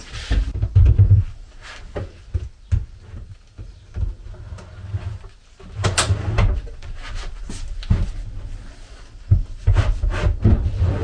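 An OSB drawer box being fitted onto freshly installed metal drawer slides and pushed in and out to test that it slides properly: wooden knocks and clicks against the cabinet and the rolling rattle of the slides, with the busiest runs about five and a half seconds in and again near the end.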